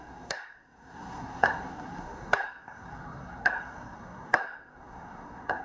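Mercedes hydraulic flat tappet lifter being banged down onto a wooden board: six sharp knocks about a second apart, working the piston body loose so it starts to come out of the lifter body.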